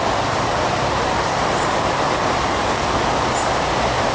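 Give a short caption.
Steady outdoor forest ambience: an even rushing hiss.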